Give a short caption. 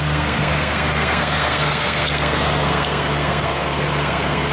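Truck dashboard warning chimes ping.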